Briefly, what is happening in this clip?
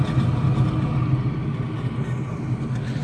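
Trane 4YCC gas pack's combustion blower (draft inducer) running steadily with no burner ignition. The unit fails to fire, probably because water in the blower housing stops it pulling enough vacuum to close the pressure switch.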